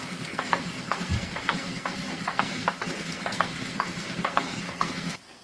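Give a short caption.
Small homemade wooden four-cylinder radial air engine running on air from hand-pumped bellows.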